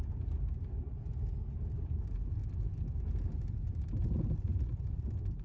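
Low, steady rumble of a car driving along a snow-covered dirt road, heard from inside the cabin: engine and tyre noise, starting abruptly just after the start.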